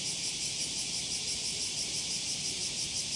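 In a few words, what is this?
cicada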